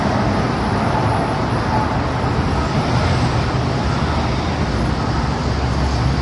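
Steady running noise of a São Paulo Metro train, easing slightly toward the end.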